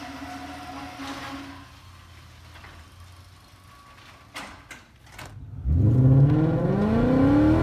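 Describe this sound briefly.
A low steady engine rumble.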